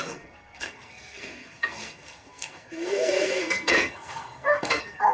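A series of light clicks and clinks of hard objects knocking together, the loudest about four seconds in, with short pitched vocal sounds near the middle and end.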